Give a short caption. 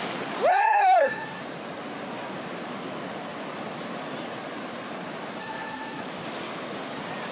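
Ocean surf washing and breaking steadily on the shore.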